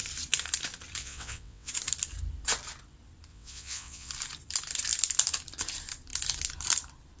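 Clear plastic sleeves of craft papers and stickers being handled, crinkling in irregular bursts, with a soft knock about two seconds in as something is set down.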